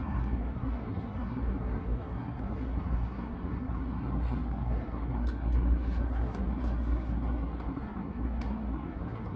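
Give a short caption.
Steady low background rumble.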